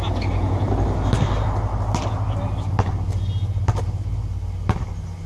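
Basketball bouncing on an asphalt court, six sharp bounces at a steady pace of about one a second, over a steady low rumble.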